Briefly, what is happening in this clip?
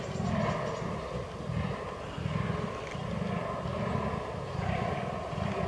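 Fallow deer buck giving its rutting groan.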